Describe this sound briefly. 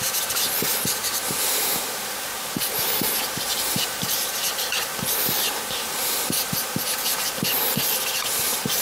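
Marker pen writing on a whiteboard.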